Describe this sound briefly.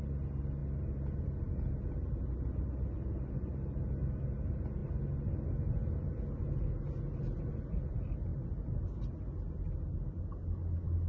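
A car being driven, its engine and road noise making a low steady rumble.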